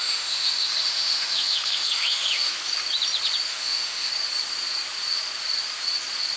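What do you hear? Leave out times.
A steady high-pitched insect trill.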